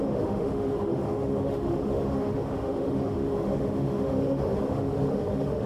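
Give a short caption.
Saab 340's twin General Electric CT7 turboprop engines and propellers running steadily while taxiing, a constant drone of layered hum tones heard inside the cockpit.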